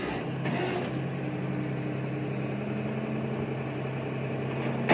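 A vehicle engine idling steadily, with a short, loud clatter about five seconds in.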